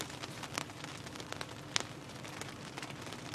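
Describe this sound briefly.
Rain falling on a car's roof and windshield, heard from inside the cabin as a steady patter with many separate drops ticking, over a low steady hum.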